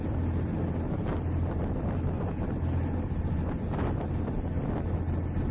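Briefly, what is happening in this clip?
The steady low drone of a passenger boat's engine under way, with wind rushing on the microphone and water noise.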